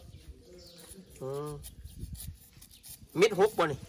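A woman's voice: a brief hummed 'mm' about one and a half seconds in, then talking loudly near the end, with a few faint knocks of kitchen handling in between.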